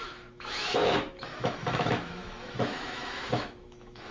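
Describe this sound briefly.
Cordless drill driving drywall screws to fasten a set of deer antlers onto a mannequin's antler block.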